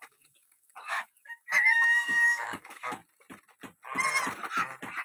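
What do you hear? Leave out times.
Domestic geese feeding together from a bowl of grain: bills clattering and dabbling in the feed in quick runs of clicks, mixed with a few short calls.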